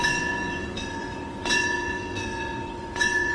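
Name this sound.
warning bell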